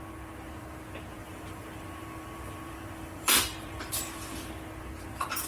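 Crop-A-Dile hole punch snapping once through a stack of notebook pages about three and a half seconds in, with a fainter click just after.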